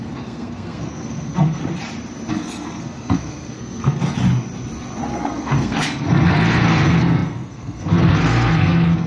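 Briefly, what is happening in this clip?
TPM10000G concrete block machine running through its production cycle, with clanks and knocks of moving pallets and parts.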